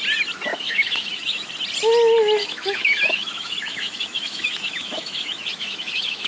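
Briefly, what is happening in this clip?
A flock of ducklings and chicks peeping continuously as they feed, with a few lower, falling calls among the peeps.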